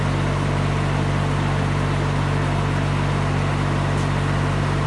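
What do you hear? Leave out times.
A steady low machine hum with a faint even hiss, unchanging throughout.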